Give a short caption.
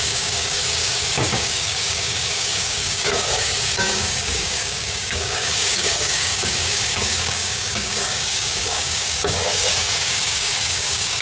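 Chicken liver, onions and peppers sizzling steadily in a hot metal wok just after soy sauce is poured in, while a spatula stirs them and now and then clicks and scrapes against the pan.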